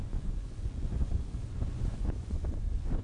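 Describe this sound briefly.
Wind buffeting the microphone of a Bluewater 2550 boat running at speed, over the rush of churning water in its wake.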